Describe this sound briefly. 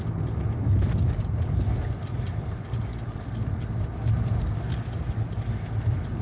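Mercedes-Benz car heard from inside the cabin while driving slowly.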